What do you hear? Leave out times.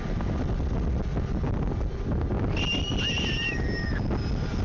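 Steady heavy wind buffeting the phone's microphone as the carnival ride swings through the air, with girls' high-pitched screams.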